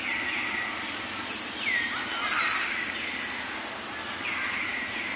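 Background animal calls: a high note that slides down in pitch and then holds, repeated about three times, over steady outdoor background noise.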